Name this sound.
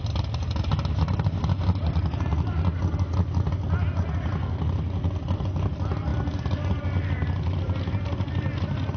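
race car engine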